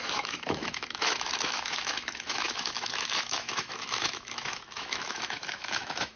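A Funko Mystery Minis cardboard blind box is pulled open by hand and the black foil bag inside is crinkled and torn open. It makes a continuous crinkling with many sharp crackles, stopping near the end.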